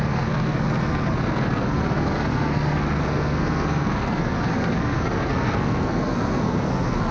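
Thurston Teal amphibian's 150 hp O-320 engine and propeller running at low power, heard from outside the aircraft, over a loud steady rush of wind and water as the boat hull runs on glassy water just after touchdown. The low engine note eases off about three and a half seconds in.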